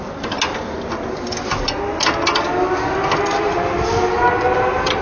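A vehicle engine droning in the background, its pitch slowly rising over a few seconds, with scattered sharp metallic clicks from tools on the brake caliper as its bolts are tightened.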